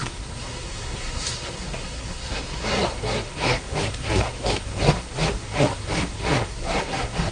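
Serrated knife sawing up and down through a motorcycle seat's vinyl cover and foam, a steady scraping at about four strokes a second that starts about two and a half seconds in.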